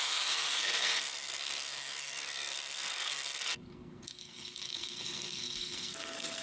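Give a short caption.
Power tools at work in short sections that switch abruptly.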